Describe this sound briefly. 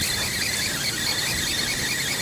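Insects chirring: a rapid, even, high-pitched pulsing that runs on steadily, over a light rumble of wind.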